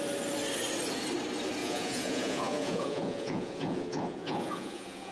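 Radio-controlled MAN tipper truck's drivetrain whirring mechanically as it drives over dirt, with a run of clicks and rattles about halfway through.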